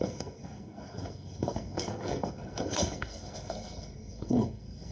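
Cardboard smartphone box lid being slid off its base by hand: soft rubbing and handling noise with a few light taps and clicks, the sharpest about two and a half seconds in.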